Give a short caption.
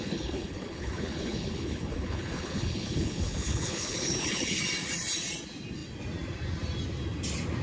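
Freight train tank cars rolling past close by: a steady rumble of steel wheels on rail, with sharp clicks and patches of high wheel squeal.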